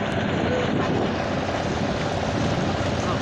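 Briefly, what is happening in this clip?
A motorboat engine drones steadily.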